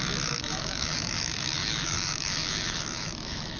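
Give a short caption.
Fishing boat's engine running with a steady low rumble.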